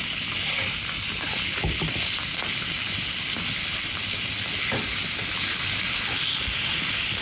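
Two hand-chopped beef patties searing in olive oil in a nonstick frying pan over high heat: a steady sizzle with scattered small crackles and pops.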